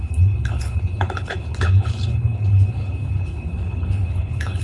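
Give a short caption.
Close-miked eating sounds: a spoon clicking and scraping in a plastic cup, and chewing and wet mouth sounds as spoonfuls are eaten, heard as scattered small clicks. A faint, steady high whine runs underneath.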